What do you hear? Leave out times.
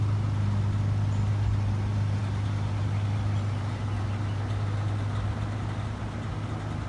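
Outdoor air-conditioning condenser unit running.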